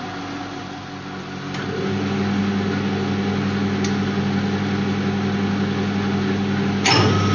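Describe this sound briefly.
Siemens Siwamat 960 washing machine in an interval spin.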